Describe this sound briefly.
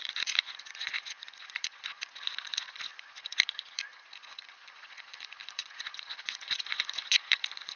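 A bristle brush scrubbing wood stain onto plywood.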